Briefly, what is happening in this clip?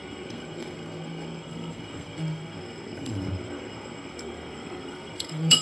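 Metal spoon clinking against a ceramic plate.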